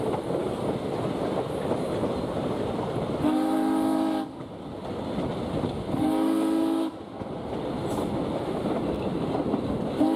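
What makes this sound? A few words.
steam whistle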